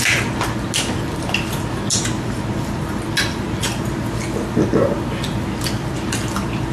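Hands peeling a boiled shrimp and picking at crab legs: scattered sharp clicks and cracks of shell, with soft wet squishing of seafood handled and dipped in a bowl of sauce.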